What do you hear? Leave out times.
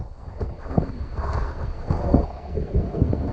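Muffled underwater sound from a camera submerged inside a hinaki eel net: a dense run of irregular knocks and thumps over a low rumble, as eels move about and bump the net and the camera.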